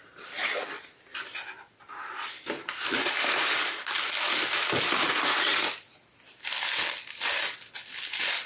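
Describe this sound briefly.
White gift wrapping being torn and crumpled by hand as a present is unwrapped: irregular crinkling and tearing.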